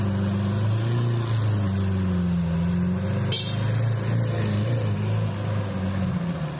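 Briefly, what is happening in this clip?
Lamborghini Aventador's V12 running at low revs, its pitch rising and falling with light throttle as the car moves off.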